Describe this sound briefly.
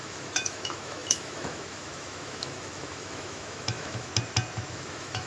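Wooden chopsticks clinking against a ceramic bowl while stirring dipping sauce.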